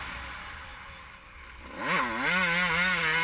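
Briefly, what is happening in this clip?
Motocross dirt bike engine revving hard, its pitch climbing and dropping again and again as the throttle is worked and gears change, with a steady rush of wind on the microphone.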